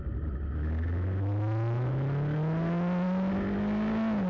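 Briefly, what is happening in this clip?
Motorcycle engine heard from on board, over steady wind noise.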